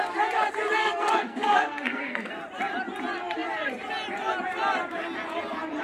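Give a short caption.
A crowd of protesters shouting slogans together, many voices overlapping.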